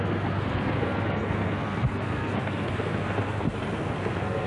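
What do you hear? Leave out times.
Steady roar of a huge stadium crowd on an old, hissy match recording.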